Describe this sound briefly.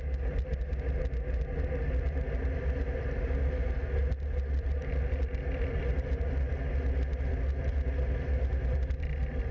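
Steady, loud wind rumble on the microphone of a handlebar-mounted camera on a moving road bike, mixed with road and tyre noise.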